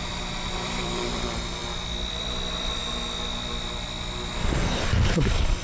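Small electric XK K100 radio-controlled helicopter hovering: its motor and rotor make a steady high whine. About four and a half seconds in, a louder sound lasting about a second rises over it.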